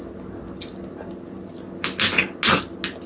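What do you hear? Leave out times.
Metal fork and spoon clinking and scraping on a ceramic plate while eating, in scattered sharp clicks.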